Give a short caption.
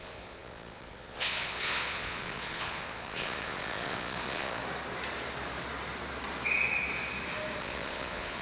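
Ice hockey game in an indoor rink: a steady hum of the arena with skates and sticks on the ice, a few sharp knocks of play against the boards, and faint voices of spectators.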